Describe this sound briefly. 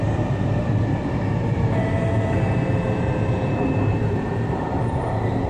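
Kawasaki Heavy Industries C151 MRT train heard from inside a motor car: a steady rumble of wheels on rail with the traction motors' whine layered over it, as the train runs into an underground station.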